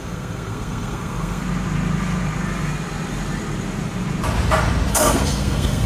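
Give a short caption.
Construction work.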